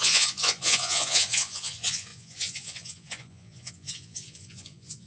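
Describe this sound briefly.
Tin foil crinkling and crackling as it is wrapped and pressed around a styrofoam ball by hand.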